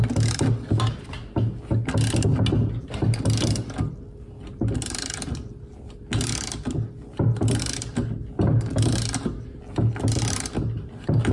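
Socket ratchet clicking in short runs about once a second, with a brief pause around the middle, as the puller's screw is wound down to free a seized motorcycle piston from its cylinder, which is moving.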